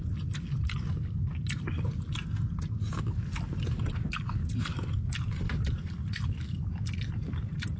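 A person chewing and biting crispy food close to the microphone, with a quick run of small crunches over a steady low rumble.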